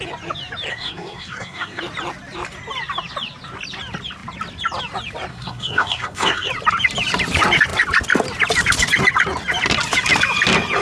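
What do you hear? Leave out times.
Filipino native chickens clucking and calling on and off.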